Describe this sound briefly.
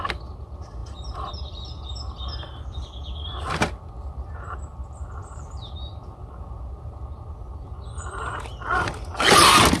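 Radio-controlled 1.9 scale rock crawler with a Hobbywing Fusion brushless motor, which the driver calls nice and quiet, crawling slowly over rock: a low, steady drivetrain hum with occasional knocks and scrapes of tyres on stone.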